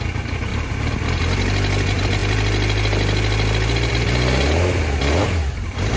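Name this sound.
motorcycle engine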